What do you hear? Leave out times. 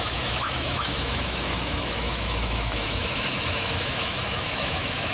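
Muddy rainwater gushing through a slotted metal curb drain grate, a steady rushing splash.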